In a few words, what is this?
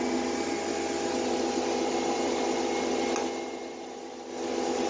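machinery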